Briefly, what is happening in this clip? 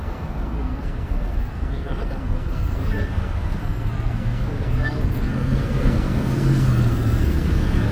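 Downtown street traffic: a steady rumble of car engines and tyres.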